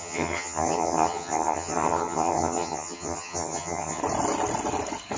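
Electric hand mixer running steadily, its twin beaters whipping egg and sugar in a stainless steel bowl. The sound cuts off abruptly near the end.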